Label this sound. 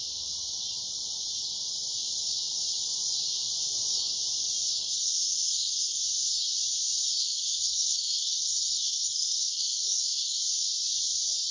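cicadas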